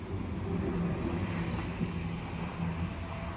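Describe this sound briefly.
Train running through the station: a steady low hum with rumbling noise.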